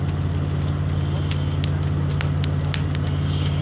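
Fire engine's motor running at the scene in a steady low drone, with a few sharp crackles and pops from the burning building about two to three seconds in.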